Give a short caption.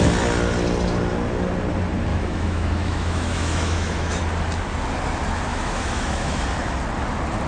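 City street traffic: cars passing.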